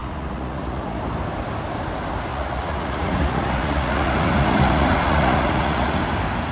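Ocean surf on a sandy beach: a wave breaks and its wash runs up the shore, swelling about three and a half seconds in and fading away near the end, over a steady low rumble of the sea.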